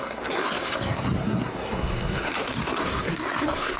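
A hooked brown trout thrashing and splashing at the surface of a shallow stream, repeated splashes over the sound of running water.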